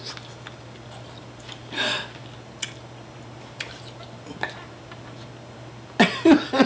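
A few sharp clicks and a short breathy noise, then a loud, brief outburst of a person's voice near the end, like a cough or a laugh.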